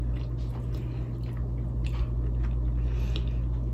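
Close-miked chewing of a mouthful of pot roast and mashed potatoes: soft, scattered wet smacks and small clicks from the mouth, over a steady low hum.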